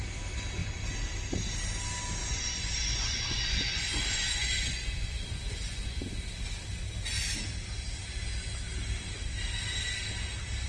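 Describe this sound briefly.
Freight train wagons rolling past: a steady low rumble of wheels on rail.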